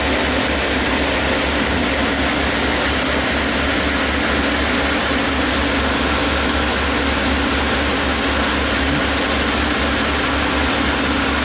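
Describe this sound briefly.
Aquarium equipment running: a steady low hum under an even hiss, unchanging throughout.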